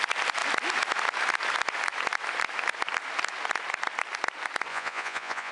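Audience applauding, many hands clapping at once, the clapping thinning out over the last second or so.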